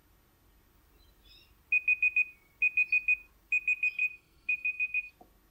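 Android phone's Clock app timer alarm going off at zero: rapid high beeps at one pitch in four bursts of about five, roughly a second apart. The beeping cuts off near the end, followed by a faint tap.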